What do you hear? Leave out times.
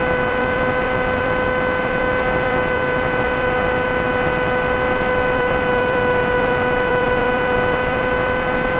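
Brushless motor (Multistar Elite 2204) and 6x3 propeller of a Wing Wing Z-84 flying wing running steadily at cruise throttle.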